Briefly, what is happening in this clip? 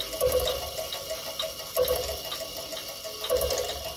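Gustav Becker P42 clock movement ticking as it runs.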